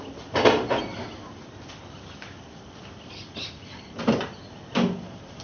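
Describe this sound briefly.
Irregular clunks and knocks from a 1991 Suzuki Vitara's drivetrain as its raised rear wheel is heaved round by hand in gear, turning the engine over.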